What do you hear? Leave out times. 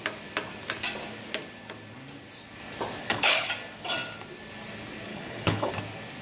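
Plates, pans and utensils clinking and clattering in a busy restaurant kitchen.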